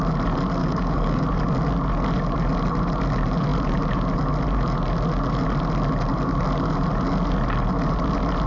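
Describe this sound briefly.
Steady rush of wind on the microphone of a camera mounted on a road bike moving at about 35 km/h, mixed with tyre and road noise. It is a constant low rumble that does not change.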